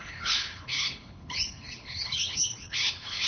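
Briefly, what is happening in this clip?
A flock of rainbow lorikeets calling.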